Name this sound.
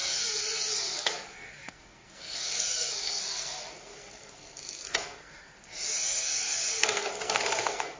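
electric drill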